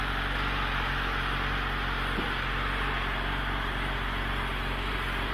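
Steady highway traffic noise, with a low, steady engine hum underneath.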